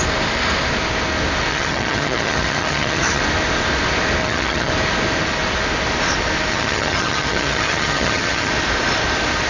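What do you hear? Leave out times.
Electric motor and propeller of an FPV Raptor RC plane heard from its onboard camera: a steady whine in several pitches over a loud rush of wind on the microphone.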